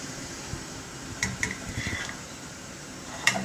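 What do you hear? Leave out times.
A metal wire spider strainer clinking and knocking against a steel pot and a ceramic bowl while a whole boiled cauliflower is lifted out of the water and set down.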